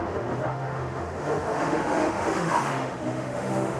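An engine hum, steady in pitch, over spectators chattering along the roadside.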